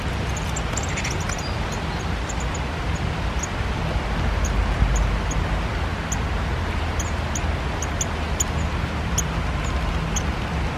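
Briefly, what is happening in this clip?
Steady rain falling on the forest canopy, with a low rumble on the microphone, and many short, very high, thin calls of small birds scattered throughout.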